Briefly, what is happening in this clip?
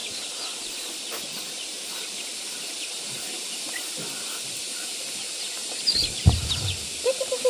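Chickens clucking now and then over a steady high hiss.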